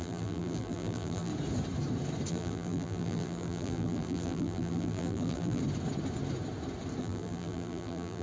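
Car cabin noise while driving slowly on a sandy dirt track: a steady low engine hum and tyre rumble, with a single thump about five and a half seconds in.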